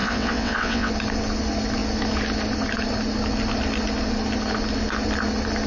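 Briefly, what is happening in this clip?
Dachshund puppies crunching dry kibble from a bowl: irregular small crunches and sharp clicks, over a steady low hum.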